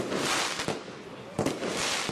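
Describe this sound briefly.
Multi-shot fireworks compound cake firing shot after shot.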